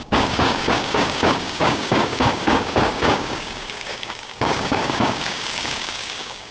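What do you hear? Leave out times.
Snow-laden hot-tent fabric being struck from inside.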